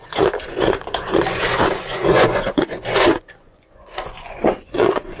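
Close-miked crunching and chewing of ice in the mouth, a quick run of crackly bites that breaks off for a moment about three and a half seconds in, then starts again.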